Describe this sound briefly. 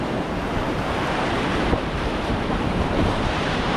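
Whitewater rapids rushing and churning steadily around a kayak running through them, with wind buffeting the microphone.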